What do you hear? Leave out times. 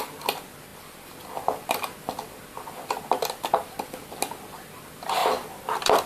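Fingers handling rubber bands on a plastic Rainbow Loom: scattered small clicks and ticks from the bands and plastic pegs.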